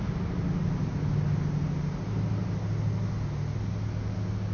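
Diesel locomotive engine running with a steady low drone, heard from inside the engine compartment; its strongest tone drops lower about two seconds in.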